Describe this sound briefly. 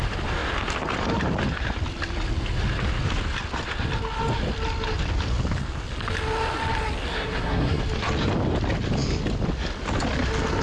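Mountain bike ride down a rough dirt trail heard from a camera on the bike or rider: heavy wind rush on the microphone over the rattle and knocks of tyres and frame on the bumps.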